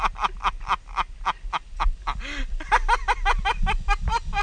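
A woman laughing hard in a long run of quick, cackling bursts, about five or six a second, with a short break partway through.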